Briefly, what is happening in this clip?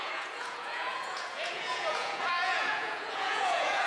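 Basketball game in a gymnasium: a ball dribbling and bouncing on the hardwood floor, with players and spectators calling out throughout.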